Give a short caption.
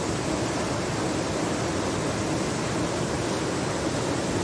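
Muddy flash-flood water rushing, a steady noise of churning water.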